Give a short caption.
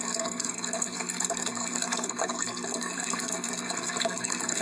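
Aquarium water bubbling and churning steadily, with a fine crackle of bubbles breaking at the surface.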